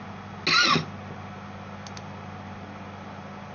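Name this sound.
computer mouse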